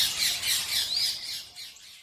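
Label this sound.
birds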